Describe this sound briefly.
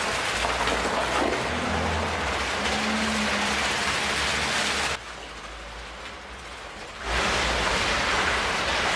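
Mercedes X350d pickup's tyres rolling over loose gravel.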